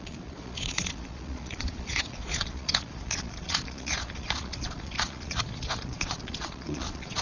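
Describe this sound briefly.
A brushtail possum biting and chewing a raw carrot.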